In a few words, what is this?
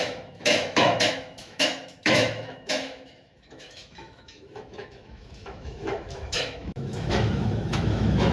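hammer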